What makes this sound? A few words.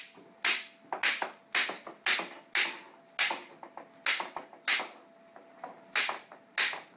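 staple gun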